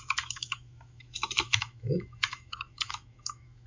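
Computer keyboard typing in three quick bursts of keystrokes with short pauses between.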